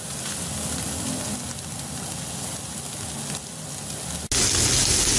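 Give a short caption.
Chicken breast pieces sizzling in hot oil in a frying pan, fried golden on both sides.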